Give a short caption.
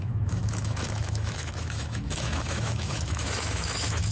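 Hands handling wiring and small metal parts.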